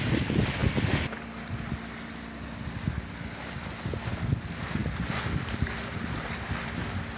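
Wind buffeting the microphone over water rushing along a sailboat's hull. About a second in, it drops abruptly to a quieter wash of wind and water with a faint steady hum underneath.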